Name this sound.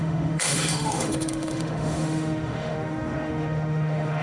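glass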